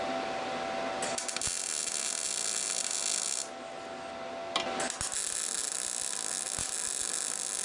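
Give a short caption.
MIG welder with gas shielding welding steel exhaust tubes.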